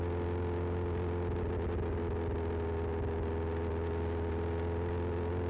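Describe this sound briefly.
Compact speedcar's engine running hard at racing speed, heard on board from inside the cockpit.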